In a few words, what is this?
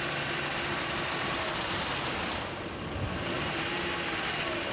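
ocean surf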